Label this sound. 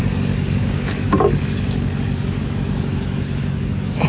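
engine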